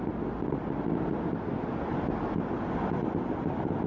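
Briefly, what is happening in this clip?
Distant aerial fireworks bursting in rapid, irregular bangs.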